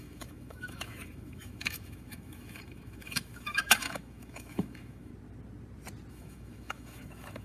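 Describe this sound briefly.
Plastic clicks and taps from a clear cassette case being opened and a BASF CR-E II chrome cassette handled and lifted out.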